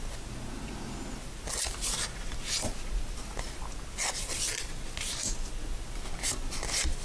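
Board-game cards handled in the hands, a small stack fanned and squared: faint, scattered clicks and rubs of card stock.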